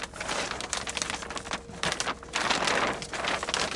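Heavy metallised foil bag crinkling and crackling as it is pulled open by hand, in several bursts.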